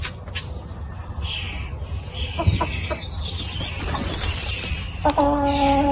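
Chickens clucking, with a few soft knocks; near the end one bird gives a single drawn-out call of about a second, the loudest sound here.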